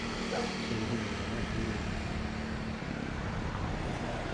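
Steady outdoor rumble with a distant engine's low, even hum, which stops about three seconds in.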